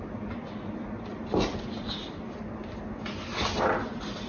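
Sheets of drawing paper handled on a tabletop: a single sharp knock about one and a half seconds in, then a short rustle of paper sliding a little before the end.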